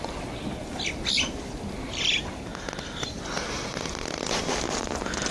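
A few faint, short bird chirps over quiet outdoor background, followed in the second half by a run of light clicks and scuffs.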